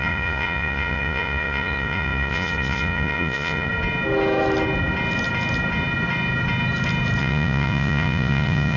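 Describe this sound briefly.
Union Pacific GE C45ACCTE diesel locomotive approaching and blowing its horn.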